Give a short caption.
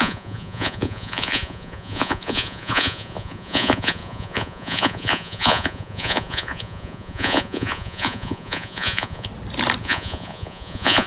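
Sticky green slime being kneaded and stretched by hand, crackling with many short irregular pops and clicks as it sticks and pulls apart.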